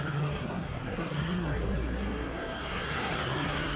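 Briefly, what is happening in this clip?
Cars driving past close by on a city street.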